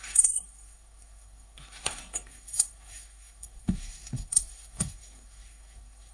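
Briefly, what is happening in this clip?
Metal handcuffs and a handcuff key being handled.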